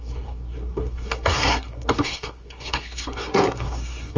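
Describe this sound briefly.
Hands handling a paper journal page while holding down a hot-glued embellishment: scattered light taps and clicks.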